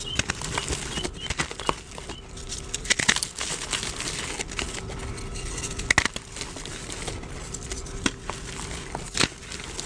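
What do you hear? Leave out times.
Hands crushing and rubbing blocks of pressed coloured gym chalk, a steady run of crunching and crumbling crackles with many small sharp cracks.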